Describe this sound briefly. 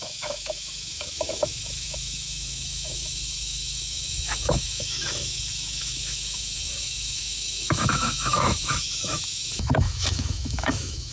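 Sharp knocks at irregular intervals.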